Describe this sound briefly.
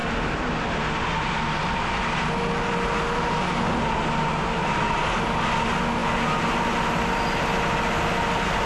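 CAT 740B articulated haul truck heard from inside its cab: the diesel engine and drivetrain running steadily with a heavy rumble and a wavering mechanical whine.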